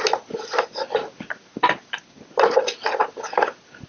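Cut wooden cutting-board strips being turned on edge and set into a clamping jig by hand, giving faint, irregular light clacks and knocks of wood on wood. A few are a little louder near the middle.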